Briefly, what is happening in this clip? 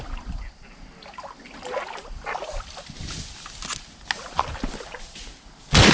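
Wading and splashing through shallow swamp water.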